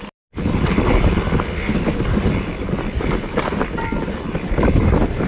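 Wind buffeting the microphone over a jumble of irregular knocks and rattles, cut by a brief total dropout about half a second in.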